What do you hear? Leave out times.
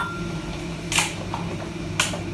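A few sharp knocks and clatters of kitchen things being handled.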